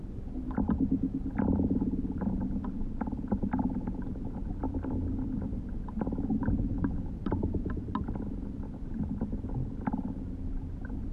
Sudeikių sen., Lithuania, paracord installed
christmas eve listening to paracord installation while drinking green tea in the wood. 15 m long paracord rope tightened between two trees with contacy microphobes atached. light snow.